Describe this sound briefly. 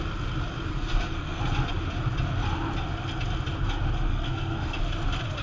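2013 GasGas EC300R 300cc two-stroke enduro motorcycle engine running as the bike is ridden on a dirt track.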